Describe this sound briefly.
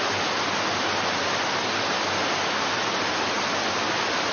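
Water pouring down the Cheonggyecheon waterfall in a steady, even rush.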